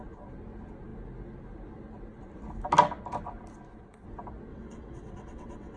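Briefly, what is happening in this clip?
Felt-tip pen scratching on paper in short strokes while colouring in hand-drawn letters.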